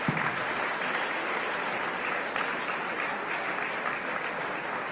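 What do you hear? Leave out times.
Audience applauding.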